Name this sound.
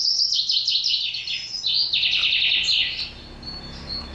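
parakeet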